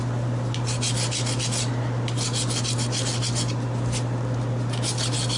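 A nail file rasping back and forth across the edge of a cast Ultracal 30 gypsum-cement rock, in several short runs of quick strokes. It is smoothing off the leftover overhang from the mold.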